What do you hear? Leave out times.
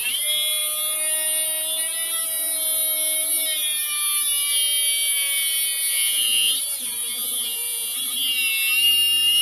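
Electric die grinder mounted on a lathe tool post, its small abrasive cut-off wheel grinding a slot into a turning steel bar: a high-pitched motor whine over a hiss of grinding. The whine sags in pitch and recovers a few times as the wheel bites.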